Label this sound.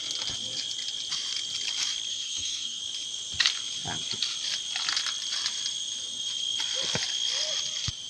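insects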